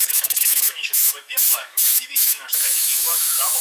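Sandpaper rubbing over a painted helmet in quick strokes, then several short hisses of a compressed-air paint sprayer and, from near three seconds in, a steady spray hiss.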